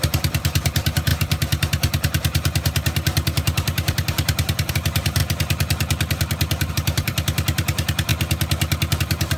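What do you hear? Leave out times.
Old stationary diesel engine running with a rapid, even beat, driving a belt-driven chaff cutter that chops green fodder.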